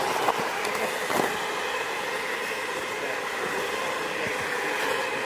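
EELS snake robot driving over snow on its rotating screw segments: the drive motors give a steady mechanical hum with several steady tones. Two short knocks come about a half and one and a half seconds in.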